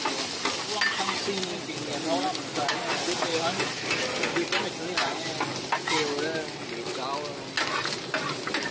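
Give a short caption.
Food sizzling on a large flat griddle as it is stir-fried, with a metal spatula clicking and scraping against the iron.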